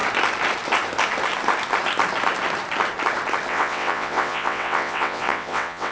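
Audience applauding: many hands clapping in a dense, even patter, cut off suddenly near the end.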